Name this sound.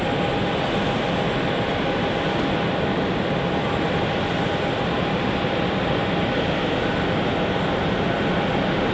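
aircraft engine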